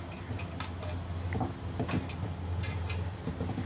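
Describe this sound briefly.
Kitchen utensils and dishes clinking and knocking now and then.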